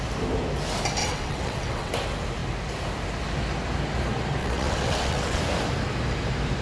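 Steady tyre-shop workshop noise with a low rumble, with a few light metal clinks from tools, two of them about one and two seconds in.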